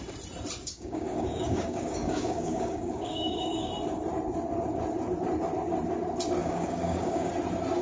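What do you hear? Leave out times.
Calcutta electric tram running on its rails, heard from inside the car: a steady rumble and rattle of wheels and body.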